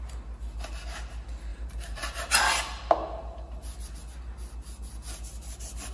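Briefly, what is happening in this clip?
Chef's knife cutting the peel and pith off a whole orange on a bamboo cutting board: intermittent rasping strokes as the blade saws through the rind, with a couple of sharp knocks of the blade on the board. A steady low hum runs underneath.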